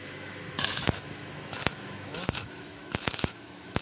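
Stick (arc) welding on a steel square tube: about six short bursts of arc crackle, each a fraction of a second long, as the arc is struck and tack welds are laid. Sharp clicks come between the bursts.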